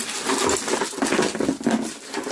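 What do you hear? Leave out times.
A few light clicks and a short clatter of small plastic nail-kit items being handled.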